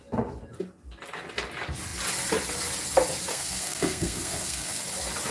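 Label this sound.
water tap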